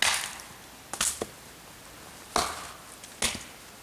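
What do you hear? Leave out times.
Dead, dry lower branches of a conifer being snapped off by hand.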